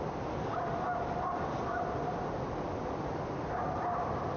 Тропа к Чертову стулу, Респ. Карелия, Россия - The Devils chair tract
The "Devil's chair" tract. You can hear the dogs barking, the forest rustling, the distant hum of the city. Day. Warm winter.